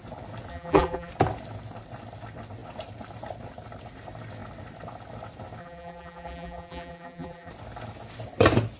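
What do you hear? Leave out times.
Kitchenware clatter: a metal couscoussier steamer basket and utensils knocking against a bowl several times.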